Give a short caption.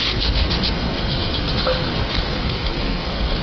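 Hedgehog feeding at a dish close to the camera: a steady run of small, irregular clicks and crunches.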